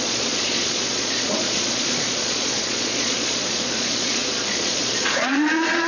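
Steady hiss of running water. Near the end a pitched tone slides up and then holds.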